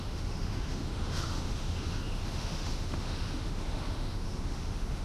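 Steady outdoor background noise on a riverbank, with a few short, faint bird chirps scattered through it.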